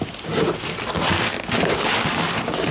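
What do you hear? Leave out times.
Cardboard shipping carton being opened by hand.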